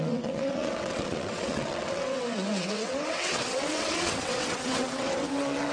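Car engine revving hard at high rpm. Its pitch dips about two and a half seconds in, then climbs again over a loud rushing noise.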